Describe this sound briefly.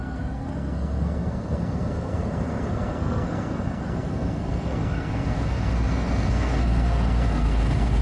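Diesel engine of a heavy dump truck running as the truck approaches and draws up close, growing louder and deeper.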